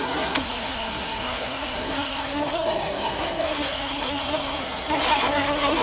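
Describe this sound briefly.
Diode laser engraver rastering a photo: the gantry's stepper motors whine, rising in pitch, holding.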